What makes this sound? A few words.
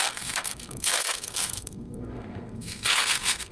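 plastic packaging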